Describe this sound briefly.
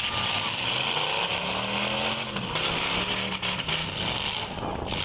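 Eight-cylinder demolition derby cars revving hard, engine pitch rising and falling again and again as they spin their tyres and ram each other.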